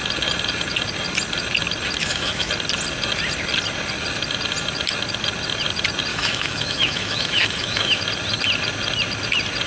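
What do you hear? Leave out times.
A steady chorus of insects chirping, high-pitched and layered, with scattered short clicks here and there.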